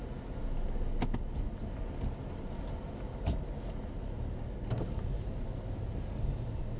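Cabin noise of an SUV driving slowly across wet pavement: a steady low rumble of engine and tyres, with a few light clicks.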